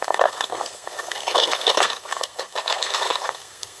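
Plastic-wrapped parcel crinkling and rustling in the hands as it is torn open, a run of irregular crackles.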